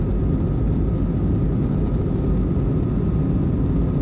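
Steady cabin noise of an Airbus A321-211 in flight after takeoff: a deep, even rumble from its CFM56 jet engines and the airflow, with a faint steady whine above it.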